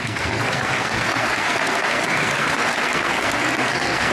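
Audience applauding: dense, steady clapping that builds a little over the first couple of seconds and then holds.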